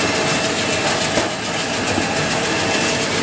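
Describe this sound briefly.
Automatic band saw jumbo-roll toilet paper cutting machine running.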